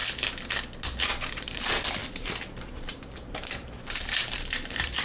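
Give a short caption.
Foil wrappers of Optic basketball card packs crinkling and tearing as gloved hands rip them open, in a run of irregular crackles.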